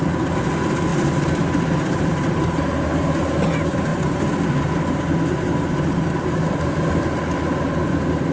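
Kubota DC93 combine harvester running steadily while it cuts lodged rice, its diesel engine and machinery making a constant drone with a steady high note over it.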